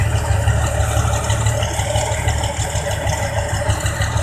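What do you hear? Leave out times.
New Holland combine harvester's engine running steadily with its unloading auger working as it empties rice grain into a lorry.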